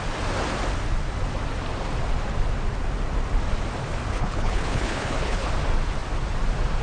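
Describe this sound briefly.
Small ocean waves breaking and washing up a sandy shore.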